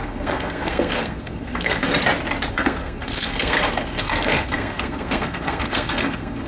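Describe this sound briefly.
Rummaging through makeup items: small objects clicking and clattering against each other in quick, irregular bursts while searching.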